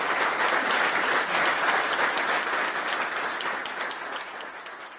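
An audience applauding, a dense patter of many hands clapping that fades out over the last couple of seconds.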